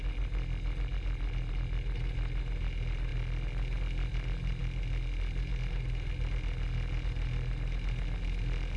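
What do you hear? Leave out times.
Rotax 582 two-stroke engine of a Skyranger ultralight running steadily on the ground at low power, heard close up from the wing-mounted camera.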